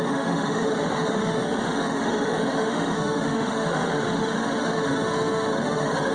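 Steady hum of lab machinery and ventilation: an even rushing noise with one constant mid-pitched tone held through it, unchanging throughout.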